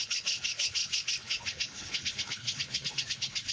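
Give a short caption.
Grey-cheeked bulbul (cucak jenggot) chattering in fast, rapid-fire trills almost without pause, with two brief breaks. Beneath it runs a steady water sound. The track is a bird-training recording meant to be played to caged songbirds.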